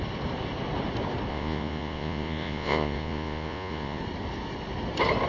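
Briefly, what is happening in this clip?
Diesel engine of a mobile crane running steadily while it lowers a heavy load, with wind on the microphone. About seven short knocks come at irregular intervals.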